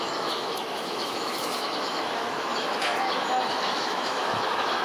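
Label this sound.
ambient noise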